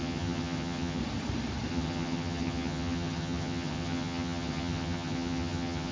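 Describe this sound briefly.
Waterfall plunging into a pool: a steady rush of falling water.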